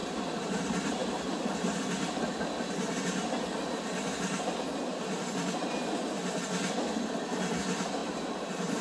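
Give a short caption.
Oil tank cars of a long freight train rolling past close by.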